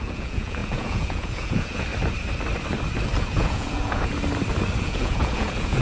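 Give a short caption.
Mountain bike rolling fast down a dirt forest singletrack: tyre noise on earth and leaf litter, wind on the microphone, and the rattle and knocks of the bike over roots and bumps.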